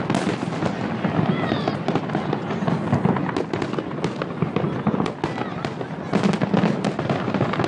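Aerial fireworks shells bursting in a rapid, irregular run of sharp bangs and crackles, thickest in two runs, about a third of the way in and again near the end.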